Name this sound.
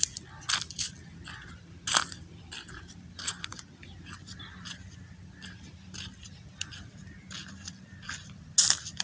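leaf litter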